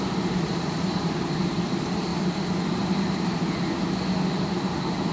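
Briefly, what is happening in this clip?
Steady hum of distant city traffic heard through a sound mirror, a pair of parabolic listening dishes, with a thin high tone held above it.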